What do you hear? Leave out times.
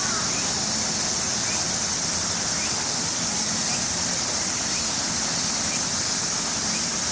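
Insect chorus.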